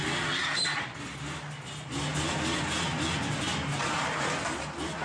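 Buran snowmobile engine running just after being started, its speed dipping and rising.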